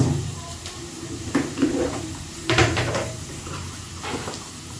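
Kitchen clatter: a few scattered knocks and clunks of things being handled and set down, the loudest near the middle.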